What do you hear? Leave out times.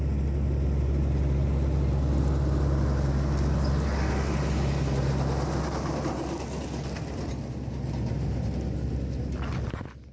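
Case Maxxum 125 tractor and Case RB 455 round baler running with a steady machine hum while the baler's tailgate is open and a finished straw bale drops out.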